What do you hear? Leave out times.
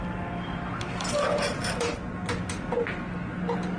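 Metal cluster-mailbox door being shut and locked with a key: a string of light metallic clicks and clatters, with keys jingling.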